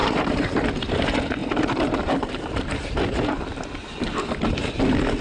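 Mountain bike descending a rocky trail: tyres rolling and crunching over rock and loose stones, with constant rattling and knocks from the bike as it hits the bumps.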